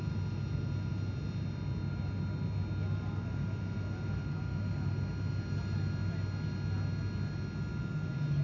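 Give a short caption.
Steady drone of a high-wing turboprop airliner's engines and propellers, heard from inside the passenger cabin on the landing approach.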